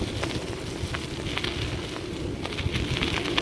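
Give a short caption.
Dog scooter's wheels rolling over a gravel track: a steady gritty noise full of tiny clicks.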